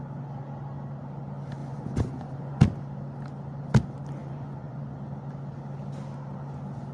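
Steady low hum of a waiting room's room tone, broken by three sharp knocks about one and a half, two and a half and three and a half seconds in. The second and third knocks are the loudest.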